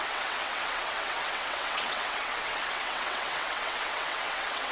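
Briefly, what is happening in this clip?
Steady rain falling, an even hiss with scattered sharper drop ticks.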